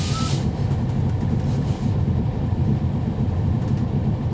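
Interior drone of a 2011 NABI 40-SFW transit bus, its Cummins ISL9 inline-six diesel running with a steady low rumble. A loud hiss cuts off about half a second in.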